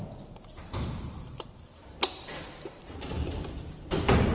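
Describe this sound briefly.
Plastic wall plate being handled and pressed into place over a wall keypad: rubbing and scraping that swells and fades several times.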